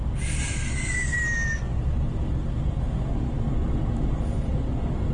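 Steady low rumble of a cable car gondola riding along its cable, heard inside the cabin. About half a second in, a short hissing squeal falls slightly in pitch and stops after about a second and a half.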